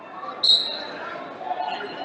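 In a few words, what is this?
whistle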